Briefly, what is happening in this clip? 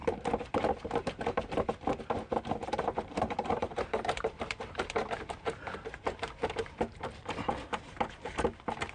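Hand screwdriver driving a Phillips screw up into the underside of a veneered particle-board cabinet: a rapid, uneven run of clicks and squeaks as the screw turns.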